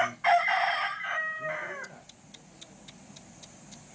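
Rooster crowing once: a short opening note, then one long call that falls in pitch at its end, about two seconds in all.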